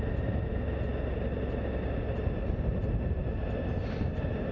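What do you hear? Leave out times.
2014 Suzuki V-Strom 1000 motorcycle riding at a steady speed: a constant rush of riding noise with a steady high whine over it.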